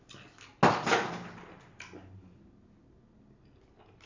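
AirPods falling out of a pocket and clattering onto a hard surface: a sudden clatter about half a second in that dies away over about a second, then a smaller knock.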